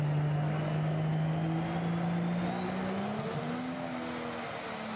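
Turbocharged diesel engine of a Pro Stock pulling tractor running hard at high, steady revs, then revving higher about halfway through as it throws up exhaust smoke at the start of a pull. The turbocharger's whine climbs in pitch with the engine.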